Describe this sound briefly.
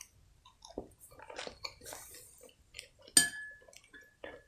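Close-up chewing of solyanka soup, with a metal spoon knocking against a glass bowl.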